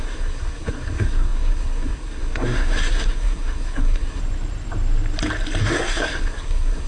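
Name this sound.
water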